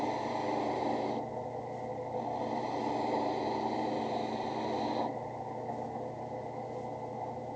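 Drill press running with a sanding drum while a leather holster's edge is sanded against it: a steady motor hum under a hiss of abrasive on leather. The hiss drops away twice, briefly about one and a half seconds in and for longer from about five seconds.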